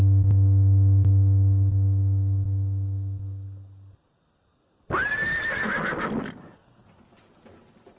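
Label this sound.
film score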